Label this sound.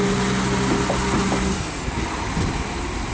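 train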